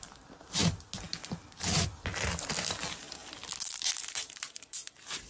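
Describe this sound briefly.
Thick, sticky slime being kneaded, stretched and pressed by hand against a tabletop: irregular wet pops and crackles as it is worked, with a few short pauses.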